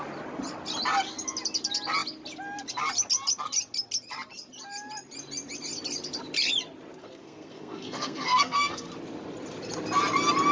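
Mixed calls of penned fowl and aviary birds, geese among them: many short overlapping calls and chirps, with a denser run of rapid chatter in the last few seconds.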